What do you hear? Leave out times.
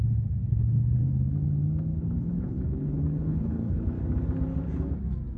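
1995 Ford Mustang GT's 5.0 V8 heard from inside the cabin.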